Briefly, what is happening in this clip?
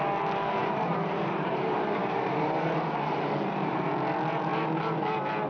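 Mini stock race cars running at speed, several engines heard at once, their pitch rising and falling as they go around.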